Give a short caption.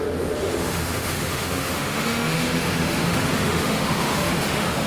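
A pack of autocross buggies racing on a dirt track, many engines revving hard at once.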